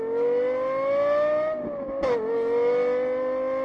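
Car engine accelerating hard, its pitch climbing steadily, dropping sharply about halfway through, then climbing again.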